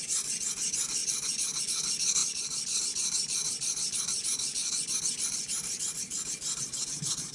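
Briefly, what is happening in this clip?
A steel knife blade being ground back and forth on a wet Chosera 400-grit waterstone in quick, even strokes, a rasping scrape with each pass. This is coarse grinding to remove small chips from the edge.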